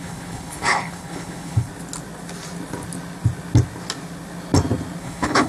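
Glue bottle and cardboard being handled on a wooden tabletop: a few scattered light knocks and clicks, two sharper ones near the middle, over a faint steady hum.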